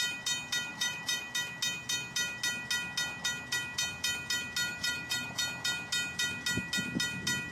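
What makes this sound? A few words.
crossing bell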